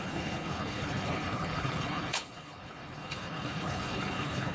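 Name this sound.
oven igniter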